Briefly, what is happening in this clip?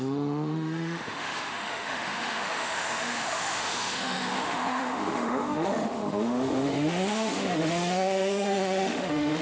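Rally cars driven hard on a gravel stage, one after another: their engines rev up again and again and drop back at each gear change or lift, with gravel and tyre noise under them.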